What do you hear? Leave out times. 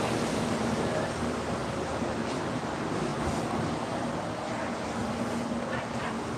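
Steady rushing air noise from an electric fan, slowly fading.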